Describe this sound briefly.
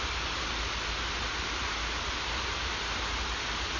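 Steady rush of the Snake River pouring over the long, low weir of Idaho Falls, a continuous even roar of falling water.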